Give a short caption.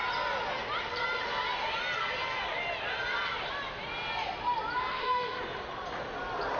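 Live sound of a basketball game in an arena: sneakers squeaking on the hardwood court and the ball bouncing, over the voices of players and crowd in a large hall.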